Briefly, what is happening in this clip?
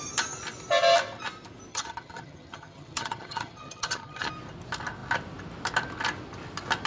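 Repeated sharp metallic clicks and clinks of a steel pipe wrench being set on and turned against the gear's shaft nut of a rotavator gear case.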